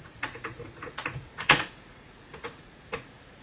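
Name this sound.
cordless drill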